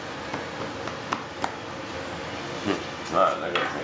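A few light clicks and taps of wooden flap pieces being handled on a workbench, over a steady background hiss, with a brief murmur of voice about three seconds in.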